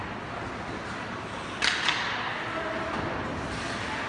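Ice hockey game noise in a rink: a sharp crack of a puck impact just under two seconds in, with a second, smaller knock a quarter-second later, over steady arena noise.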